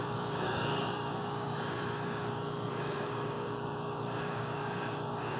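A steady, even hum with faint background noise. No distinct events stand out.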